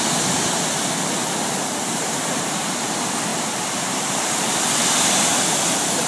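Ocean surf breaking and washing up a sandy beach: a steady rush that swells a little about four and a half seconds in.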